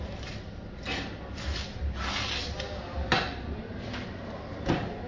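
Skin being torn and peeled off a snakehead fish by hand: several rubbing, tearing swishes, with a sharp tap a little over three seconds in and a knock near the end.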